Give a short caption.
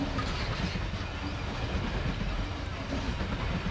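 A freight train running past, wagons rolling steadily on the rails for the whole stretch.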